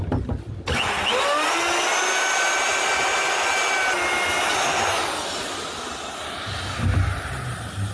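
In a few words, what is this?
router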